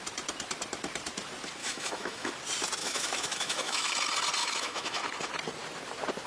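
A hand tool scraping and scratching at dry packed earth: a run of quick ticks and scrapes, with a louder gritty scraping stretch about three and a half seconds in.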